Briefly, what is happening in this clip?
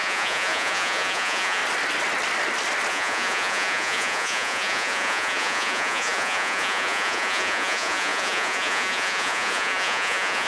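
Audience applauding: steady, sustained clapping from a hall full of seated listeners.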